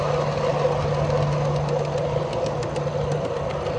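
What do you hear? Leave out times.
Small metal wheels of a rake of garden-railway freight cars rolling steadily along the track, heard from aboard the train.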